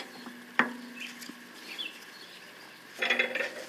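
Bench vise being tightened on an aluminium mounting bracket: a sharp metal click about a second in, then a short rattle of metal clanks near the end. Faint bird chirps behind.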